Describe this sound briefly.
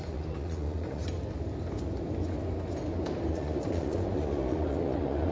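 Subway train approaching through the tunnel: a low rumble that grows steadily louder, with light clicking and rattling from the rails.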